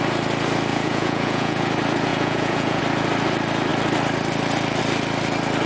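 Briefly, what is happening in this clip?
Sears Craftsman lawn tractor's 12 hp Briggs & Stratton engine running steadily through an MTD-style muffler while the tractor is driven along.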